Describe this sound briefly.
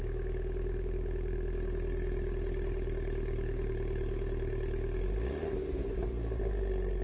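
Mini Cooper S (R56) 1.6-litre turbocharged four-cylinder engine running through a Remus aftermarket exhaust, idling steadily just after a cold start.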